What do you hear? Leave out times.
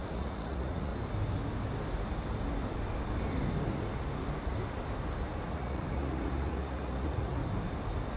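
Steady low rumble of distant traffic, the constant background noise of the site.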